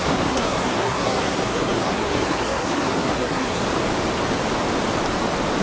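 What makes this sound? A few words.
river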